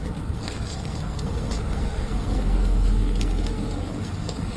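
Wind buffeting the microphone as a low rumble, with a stronger gust about two and a half seconds in, and a few light clicks of handling: a handbag strap and a stiff PVC coat moving.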